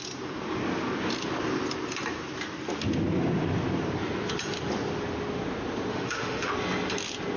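Scattered metal clicks and clinks of a hand tool working on a machine frame, over a steady low rumbling noise that grows louder about three seconds in.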